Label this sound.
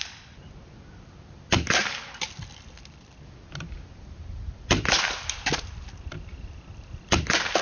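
air rifle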